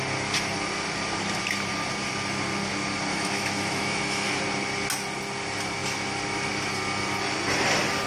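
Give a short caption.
Automatic spray painting machine running with a steady hum, with a few sharp clicks as parts are handled.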